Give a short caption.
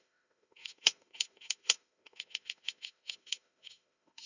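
Chef's knife slicing raw peeled onions on a wooden cutting board: crisp crunchy cuts with the blade tapping the board.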